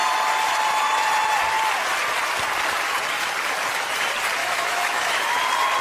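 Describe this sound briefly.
A large audience applauding, with a few long cheers or whistles rising above the steady clapping.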